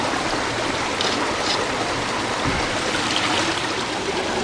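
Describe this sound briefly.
Small mountain stream running steadily over boulders: a continuous rush of water.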